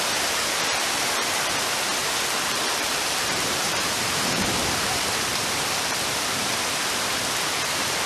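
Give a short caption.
Steady rain falling, a dense even hiss.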